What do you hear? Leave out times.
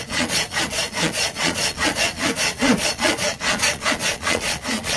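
Silky Pocketboy 170 folding pull saw cutting through a wooden block, its teeth rasping through the wood in steady back-and-forth strokes.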